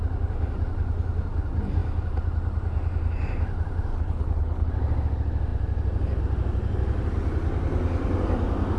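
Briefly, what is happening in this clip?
Suzuki Gladius 645 cc V-twin engine idling steadily while the motorcycle waits.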